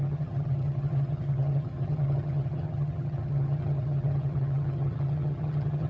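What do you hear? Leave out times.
Volvo B9TL double-decker bus's six-cylinder diesel engine heard from the upper deck, a steady low drone as the bus runs along, with a few faint rattles.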